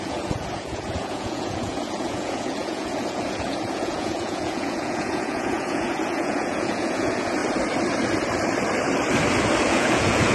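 Fast-flowing floodwater rushing and churning over rapids, a steady roar of water that grows gradually louder.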